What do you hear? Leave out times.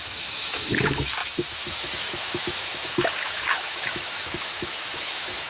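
Shallow stream water running steadily, with scattered small splashes and clicks from hands washing and cleaning fish in the water.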